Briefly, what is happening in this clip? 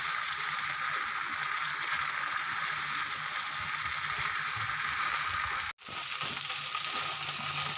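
Pieces of beef brain frying in bubbling ghee in a frying pan: a steady crackling sizzle, with a spatula stirring through them in the later part.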